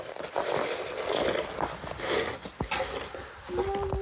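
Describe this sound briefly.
Small children's plastic snow shovel and broom scraping and knocking on a snowy driveway, with young children's voices chattering throughout.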